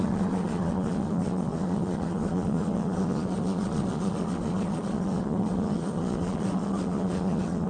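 A cotton pad rubbing over eel skin leather in faint repeated strokes, wiping off excess leather conditioning cream. A steady low hum runs underneath.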